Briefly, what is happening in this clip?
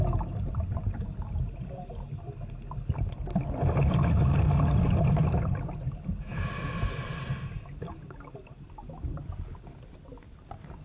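Underwater, a scuba diver breathes out through the regulator.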